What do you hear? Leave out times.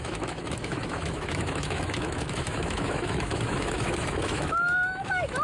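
Hailstones drumming on a car's windscreen and body, heard from inside the car as a dense, continuous patter of small hits.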